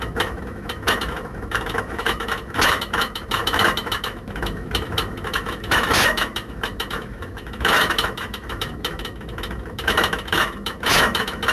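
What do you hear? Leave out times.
Camera rattling and knocking about in a bicycle's basket while the bike is ridden, really rattly and noisy, with a few louder knocks.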